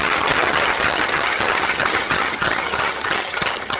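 Audience applauding: many people clapping together in a loud, dense patter that starts to taper off near the end.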